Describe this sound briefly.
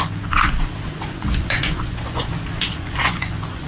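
Cats chewing dry kibble from plastic bowls: faint, irregular crunches and clicks.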